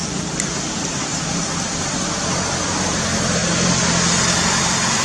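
Steady outdoor background noise: an even hiss with a faint low hum underneath and a single faint click about half a second in.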